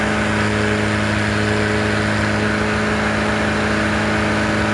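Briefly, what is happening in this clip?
Tractor diesel engine held at steady high revs under load in a tug-of-war pull, its pitch unchanging, with a steady hiss above it.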